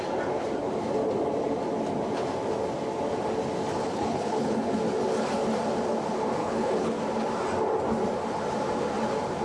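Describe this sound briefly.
Metre-gauge electric train running steadily along the track: a constant rumble of wheels and running gear, with a few faint clicks now and then.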